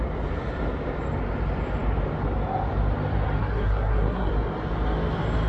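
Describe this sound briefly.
Steady low rumble of distant road traffic under an even outdoor hiss, with a couple of faint short chirps.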